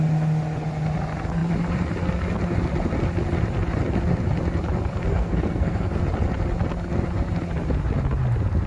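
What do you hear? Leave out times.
Mercury 80 Jet outboard (a 115 hp four-stroke) pushing a Solar 555 Super Jet jet boat as it accelerates onto the plane.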